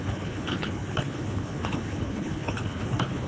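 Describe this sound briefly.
Computer keyboard keys and mouse buttons clicking irregularly: scattered single clicks with quicker runs of several clicks now and then, over a faint steady hum.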